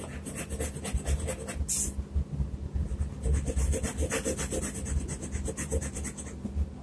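Yellow coloured pencil shading on paper: faint, quick back-and-forth scratching strokes, about five a second, with one louder stroke about one and a half seconds in and a short pause about two and a half seconds in.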